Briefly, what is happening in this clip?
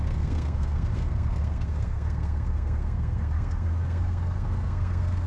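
Cessna 172's piston engine and propeller running steadily, a deep even drone.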